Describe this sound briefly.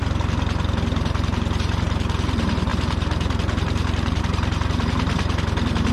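Minneapolis-Moline Jet Star 3 Super tractor's engine running steadily, driving a sickle bar mower through pasture grass.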